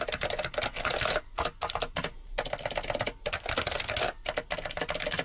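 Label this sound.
computer keyboard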